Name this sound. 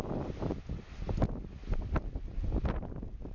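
wind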